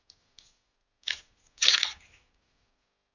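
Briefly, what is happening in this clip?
A garlic bulb broken apart and its cloves peeled by hand: the papery garlic skins crackle and crunch in short bursts.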